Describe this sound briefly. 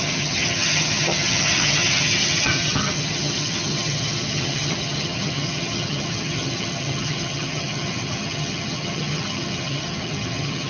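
Chillies frying in oil in a wok under a stainless-steel lid: steady sizzling over a low rumble.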